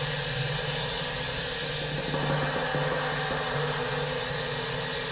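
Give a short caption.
23-inch Red Cymbals flat china cymbal ringing in a continuous dense wash.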